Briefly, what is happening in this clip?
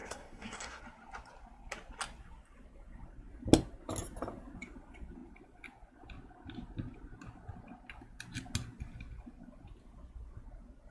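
Small metal hand tools clicking and clinking against a circuit board and workbench during cleaning of an HDMI dongle's connector pads.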